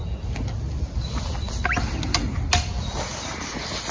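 Rifle scope turret being dialed, with crisp, aggressive clicks: a few faint clicks, then two sharper clicks a bit over two seconds in, the second one loud.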